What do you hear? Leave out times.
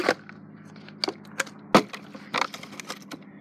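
Plastic water bottle being flipped and landing on a hard surface.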